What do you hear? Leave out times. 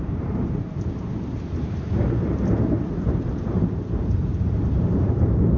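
Thunder.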